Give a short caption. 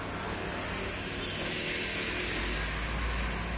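Heavy trucks' diesel engines running and passing.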